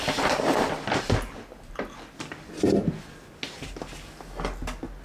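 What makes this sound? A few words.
cereal pouring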